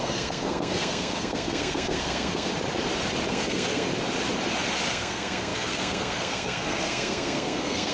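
Wind buffeting the microphone over the steady rush of water churned up along the side of a moving river passenger boat.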